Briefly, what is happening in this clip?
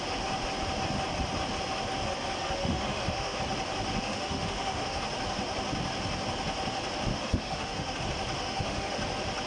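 Face mill with carbide inserts on a conventional milling machine taking a cut across a metal block at a slow feed: a steady cutting noise with a constant whine over fine, rapid rattling as the inserts chip the metal.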